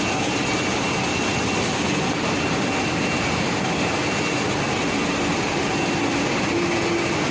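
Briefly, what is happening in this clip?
Cable extrusion line and factory machinery running steadily: a constant loud hiss and hum with a faint high, steady whine.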